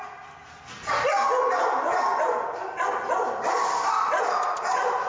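Shelter dog barking and yipping with whines mixed in, going almost without a break from about a second in.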